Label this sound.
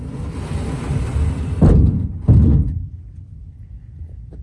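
wooden plank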